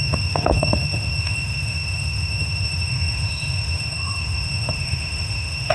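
Steady, high insect drone, like crickets, with a cluster of sharp knocks about half a second in and one smaller knock near the end.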